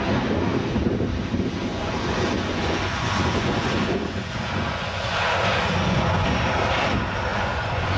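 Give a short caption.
Boeing C-17 Globemaster III's four turbofan engines after touchdown, the big jet rolling out along the runway.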